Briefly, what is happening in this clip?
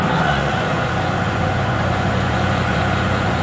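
KiHa 75 diesel railcar's engine running steadily as the train approaches.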